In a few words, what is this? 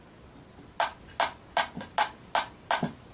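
metronome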